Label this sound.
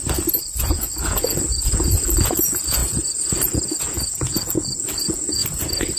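footsteps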